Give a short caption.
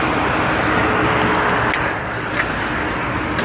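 Steady road traffic noise from a busy multi-lane street, with a faint steady hum and a few light clicks.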